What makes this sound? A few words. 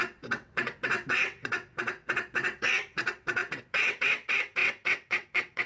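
duck call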